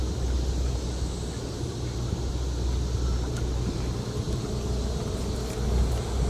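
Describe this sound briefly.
Outdoor wind buffeting the microphone in uneven low rumbling gusts, over a faint steady high hiss.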